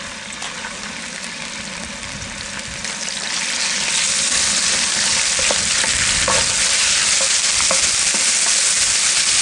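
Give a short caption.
Food frying and sizzling in a hot pan, stirred with a utensil that ticks against it now and then.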